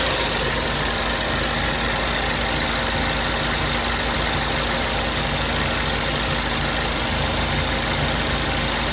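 Ford Focus ST's turbocharged 2.0-litre four-cylinder engine idling steadily, heard from over the open engine bay.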